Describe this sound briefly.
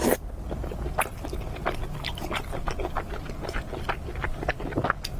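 Close-miked eating sounds: a person chewing mouthfuls of rice with a saucy topping.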